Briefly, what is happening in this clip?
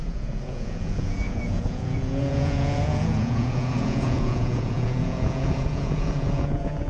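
Toyota Yaris D-4D diesel race car's engine heard from inside its stripped cabin while lapping a track. The engine note climbs repeatedly under acceleration and drops back at gear changes and braking, with frequent rattles and knocks from the bare interior.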